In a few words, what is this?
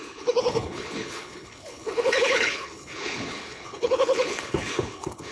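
goat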